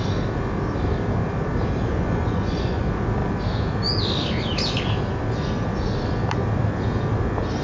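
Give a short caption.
Small birds chirping, short high calls heard a few times over steady outdoor background noise.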